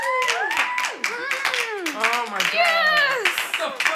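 A few people clapping, with high voices calling out excitedly over the claps.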